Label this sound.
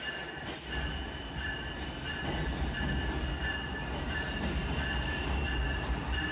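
train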